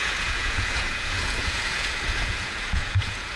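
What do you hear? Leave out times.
Whitewater rapids rushing around a kayak as it runs a steep rocky river, the roar of the water swelling and fading. Several sharp knocks and low thumps break through.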